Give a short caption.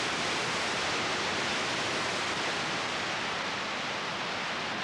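The roar of Victoria Falls.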